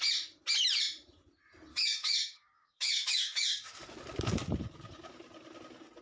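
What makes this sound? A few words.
parakeet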